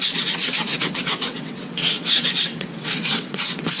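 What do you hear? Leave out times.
Rasping strokes of a nail file or buffer across fingernails.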